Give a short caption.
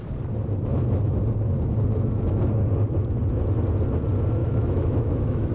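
Wind rushing over a body-mounted onboard camera on an electric streamliner under way across salt flats.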